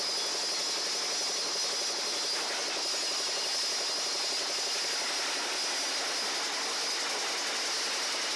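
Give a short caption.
Motorised ice-crushing machine running and grinding a block of ice into crushed ice: a loud, steady grinding noise with a high edge.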